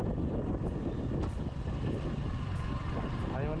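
Steady riding noise from a Suzuki Gixxer motorcycle cruising on an open road: wind rushing over the microphone mixed with the bike's single-cylinder engine running at a constant pace.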